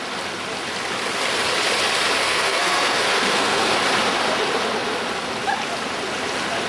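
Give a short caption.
Sea surf washing against a breakwater of concrete blocks.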